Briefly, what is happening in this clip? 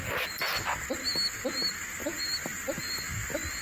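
Young pigeons making short, soft repeated calls, mixed with scattered knocks and clicks; a thin steady high tone runs under them.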